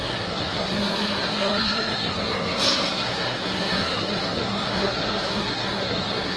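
Steady rush and hum of a gym's ventilation, with one sharp click or clank about three seconds in.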